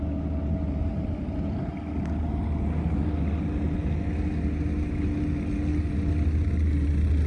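Diesel engine of a compact track loader running steadily at work in the distance, a low rumble with a steady hum that grows a little louder near the end.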